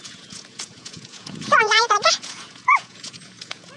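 A dog barking: a longer call about two seconds in, then a short yelp about a second later.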